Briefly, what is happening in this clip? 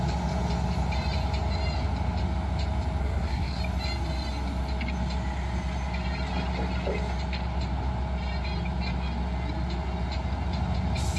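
Heavy diesel mining machinery running steadily: a constant low engine drone, with light intermittent rattling higher up.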